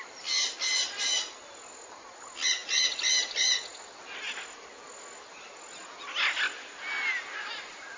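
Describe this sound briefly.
Wild birds calling outdoors.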